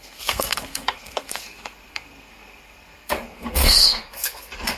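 Keys clinking and a key turning in a kitchen door's cylinder lock: a run of small metal clicks, then a louder clunk of the lock mechanism about four seconds in, and a few more clicks near the end.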